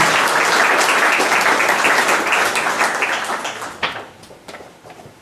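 Audience applauding, then dying away about four seconds in, leaving a few scattered knocks.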